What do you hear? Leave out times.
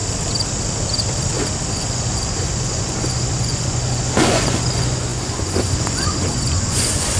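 Field insects chirping steadily: a high-pitched chorus with a regular pulsing chirp.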